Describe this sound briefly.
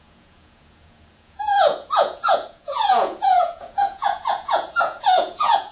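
A Parson Russell terrier puppy giving a long run of rapid, high-pitched yips and whines, the calls sliding up and down in pitch.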